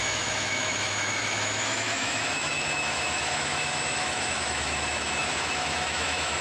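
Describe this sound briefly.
Korail diesel locomotive running as it pulls a train of passenger coaches out.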